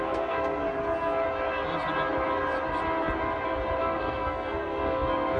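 A train's air horn held in one long, steady chord of several tones.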